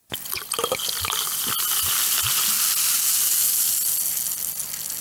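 Prosecco being poured into a glass. A few small clinks about half a second in, then a fizzing, splashing hiss that builds for a couple of seconds and then slowly fades.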